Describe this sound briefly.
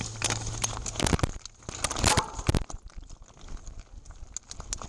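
Downhill mountain bike descending a loose scree trail, heard from the rider's camera.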